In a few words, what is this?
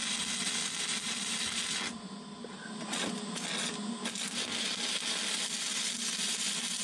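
grinder, arc welder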